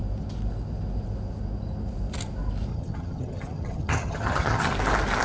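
A steady low hum with a few light clicks; about four seconds in, an audience begins applauding.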